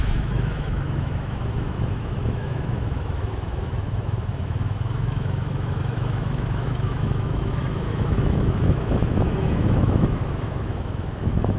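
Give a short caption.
Motorcycle engine running during a ride in city traffic, with steady road noise.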